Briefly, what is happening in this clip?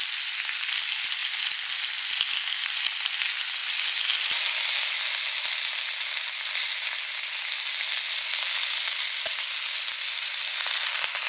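Slices of beef sizzling and frying in a hot pan, with a few faint clicks of chopsticks against the pan.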